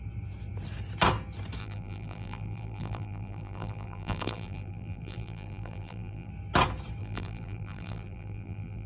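Wooden magnets clacking onto a metal pegboard: two sharp clacks, about a second in and again about six and a half seconds in, with lighter ticks and taps between. A faint steady high whine runs underneath.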